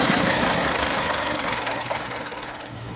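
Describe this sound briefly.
A Clerget rotary aircraft engine runs with its propeller turning.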